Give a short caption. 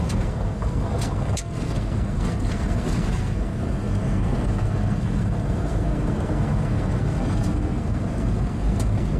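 A car driving on a gravel road: steady engine and tyre rumble, with a few light ticks scattered through.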